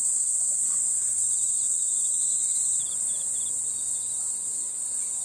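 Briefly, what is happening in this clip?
Steady, high-pitched chorus of insects, a continuous shrill drone with fainter pulsing trills beneath it.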